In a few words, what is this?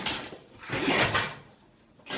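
barbell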